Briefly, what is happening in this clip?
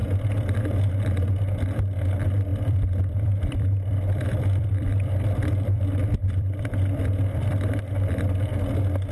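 Steady, loud low rumble of wind and road vibration picked up by a seat-post-mounted GoPro Hero 2 on a moving bicycle.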